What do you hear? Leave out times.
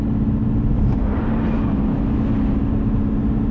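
1995 Ford F-350 dump truck's 7.3-litre V8 diesel engine running at a steady speed under way, heard from inside the cab as a constant drone over the rumble of the truck rolling along a dirt yard road.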